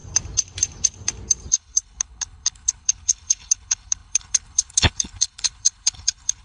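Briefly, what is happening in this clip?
Copper-tipped billet striking the edge of a red jasper biface: a few single sharp taps.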